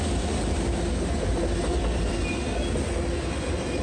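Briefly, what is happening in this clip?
Freight train of autorack cars rolling past close by: a steady, loud rumble and rattle of steel wheels on the rails, with now and then a faint wheel squeal.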